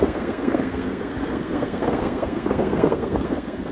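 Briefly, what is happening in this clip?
Steady rumble of a moving vehicle's engine and road noise, with wind buffeting the microphone.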